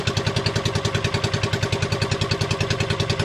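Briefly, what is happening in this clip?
Engine of a motorized outrigger boat running steadily under way.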